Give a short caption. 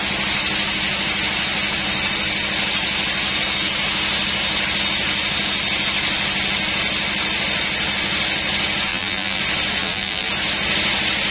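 Large sawmill band saw running steadily, its blade ripping lengthwise through a hard old teak log: a steady machine hum under the hiss of the cut.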